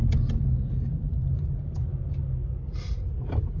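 Steady low engine and road rumble of a car being driven, heard from inside the cabin, with a few faint clicks and a brief hiss about three seconds in.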